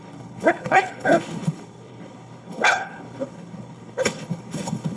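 Puppy barking in short, high yips: three in quick succession about a second in, a louder single yip near the middle, then a few weaker ones near the end.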